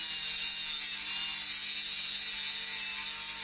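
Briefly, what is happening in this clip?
Dremel rotary tool with an abrasive cut-off disc cutting through a screw on a stepper motor's end bell: a steady high motor whine with grinding hiss.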